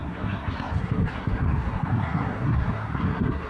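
Sideline sound of a youth soccer match in play: faint shouts from players and spectators over a busy outdoor background, with irregular low thumps.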